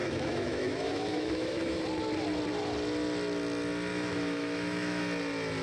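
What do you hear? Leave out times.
Pull truck engine run hard under load as the Chevrolet pickup drags the weight-transfer sled.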